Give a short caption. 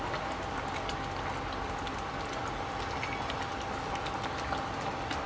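Pot of mung bean soup simmering and bubbling steadily while being stirred with a spatula, with scattered small ticks and clicks, and a faint steady tone underneath.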